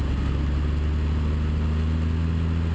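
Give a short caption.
Cessna L-19 Bird Dog's six-cylinder Continental O-470 engine and propeller running at low approach power, heard from the cockpit, its pitch shifting as the throttle is worked.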